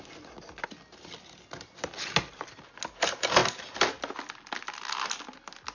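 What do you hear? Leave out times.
Cardboard toy box being opened and a clear plastic blister tray pulled out and handled.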